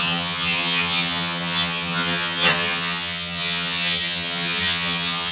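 Sausages sizzling in a wire grill basket over hot charcoal, with one sharp click about two and a half seconds in.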